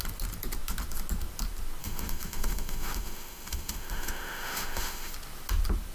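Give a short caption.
Typing on a computer keyboard: a run of quick, irregular keystrokes.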